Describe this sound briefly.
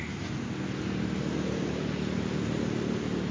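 Outdoor ambience.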